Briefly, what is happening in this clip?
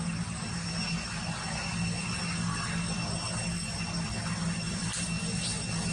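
A steady low hum, like an engine running.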